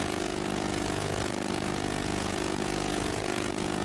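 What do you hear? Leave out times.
A steady machine-like drone: several constant hum tones under a loud, even hiss, unchanging in level and pitch throughout.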